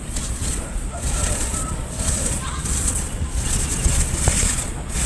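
Dry grass mulch rustling faintly in repeated short bursts as fingers push the stalks aside.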